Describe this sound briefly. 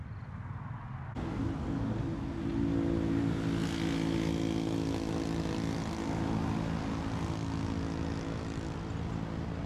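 Heavy truck diesel engine hauling an oversize load on a lowboy trailer.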